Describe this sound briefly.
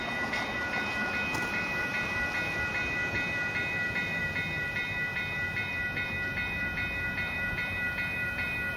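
Level-crossing warning bell ringing steadily as an exo commuter train led by an EMD F59PHI diesel locomotive approaches.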